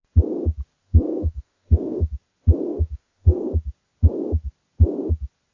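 Auscultation recording of a heart with the holosystolic murmur of atrioventricular valve regurgitation (mitral/tricuspid regurgitation): each beat is a low first heart sound, a steady murmur filling the whole of systole, then the second heart sound. About eight beats, evenly spaced at roughly 80 a minute.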